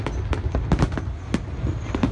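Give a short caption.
Fireworks display.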